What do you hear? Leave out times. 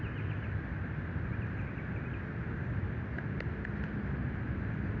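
Steady low outdoor background noise.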